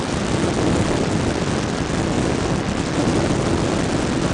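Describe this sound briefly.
Electric motor and propeller of a model PT-17 Stearman biplane running in flight, heard from a camera on the plane under heavy wind rush.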